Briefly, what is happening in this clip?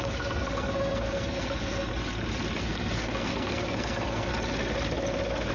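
Stone crusher machine running steadily under load, a heavy low rumble with a constant hum through it.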